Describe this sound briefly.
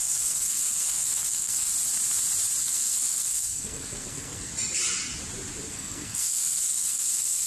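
Air spray guns of an automatic eyeglass-frame spray-painting machine hissing steadily as they atomize paint onto the frames.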